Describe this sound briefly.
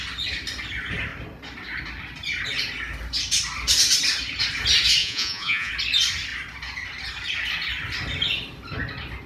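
Pacific parrotlet calling.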